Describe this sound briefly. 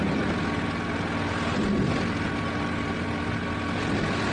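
Anak Krakatau volcano erupting.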